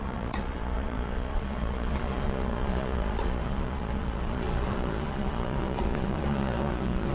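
Tennis balls struck by rackets in a rally: three sharp strikes about two and a half seconds apart, with fainter ball bounces between, over a steady low rumble.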